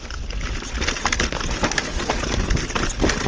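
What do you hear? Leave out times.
Enduro e-mountain bike running down a rough trail: tyres crunching and clattering over loose rock and gravel, with many small knocks and rattles and a heavy low rumble throughout.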